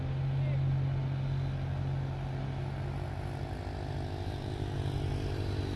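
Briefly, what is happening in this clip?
Diesel truck engines labouring up a hill as heavy trucks pass.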